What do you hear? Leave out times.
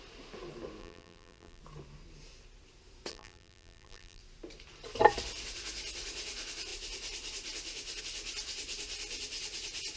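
Wet paydirt being washed and worked through a metal mesh strainer over a plastic gold pan in a tub of water.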